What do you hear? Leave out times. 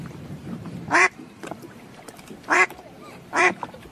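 A duck quacking over and over.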